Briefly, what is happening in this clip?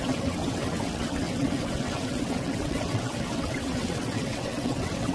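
Valley stream flowing steadily: a continuous rush and trickle of water, with a bubbling sound likened to rolling marbles.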